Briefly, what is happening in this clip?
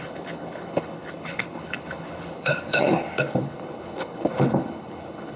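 Hands working a crumbly baking soda and washing soda paste: faint scraping and crunching as it is pressed into plastic ice cube trays.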